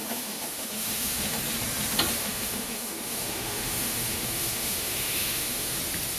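Steady hissing workshop background noise, with two brief light clicks, one about two seconds in and one near the end.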